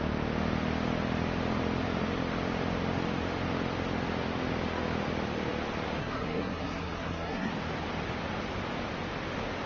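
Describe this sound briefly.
Steady rushing of a river in flood, brown floodwater pouring past a washed-out road.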